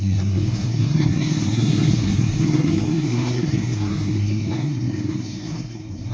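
An opened electric hand drill running, its motor and reduction gears turning with a steady mechanical drone and a few sharp clicks. It gets quieter from about four and a half seconds in.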